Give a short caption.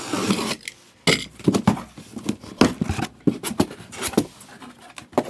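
Packs of 2023 Prizm football cards being torn open and the cards handled: irregular tearing, crinkling, small scrapes and clicks.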